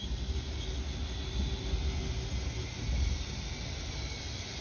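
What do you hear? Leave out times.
Model trains running on the layout: the whir of a model diesel locomotive's motor and its wheels on the rails.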